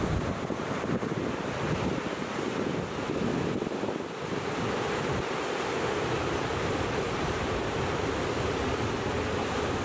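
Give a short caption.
River water pouring over the rocky salmon leap: a loud, steady rush.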